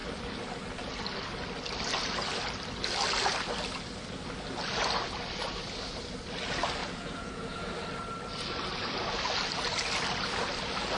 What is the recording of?
Soundscapes > Nature
Panormos Bay early morning atmosphere, boats, seashore
Early morning field-recording in Panormos Bay, Tinos, Greece. Fishermen can be heard starting their motors as they're setting out to sea to collect the nets they cast the night before. Some birds and the occasional rooster can be heard as well. This 16-bit recording was captured using an Olympus LS-11 linear PCM recorder.
Bay, beach, boats, fishermen, lapping, Mediterranean, motors, Panormos, roosters, sea, shore, surf, water, waves